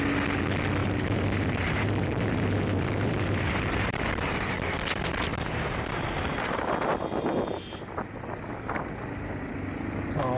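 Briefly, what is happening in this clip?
Bajaj Pulsar 220F's single-cylinder engine and wind rush heard from the rider's seat while riding at road speed, with a steady engine hum.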